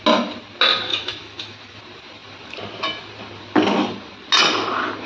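A metal ladle knocking and scraping against the side of a metal pot of thick curry as it is stirred: a run of about six sharp metallic clanks with a short ring, the loudest about a third of a second in and near the end.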